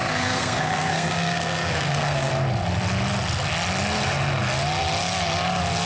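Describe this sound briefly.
Several full-size demolition derby cars' engines running and revving at once, a loud steady din with pitches rising and falling as drivers throttle up and back off.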